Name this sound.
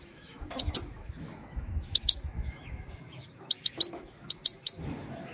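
goldfinch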